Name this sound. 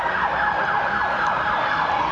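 siren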